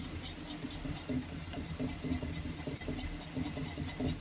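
A metal bar spoon stirring bitter orange marmalade and gin in a balloon glass, scraping faintly against the glass in a quick, even rhythm. It stops shortly before the end.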